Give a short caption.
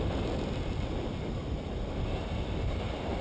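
Wind buffeting the camera's microphone from the airflow of a paraglider in flight.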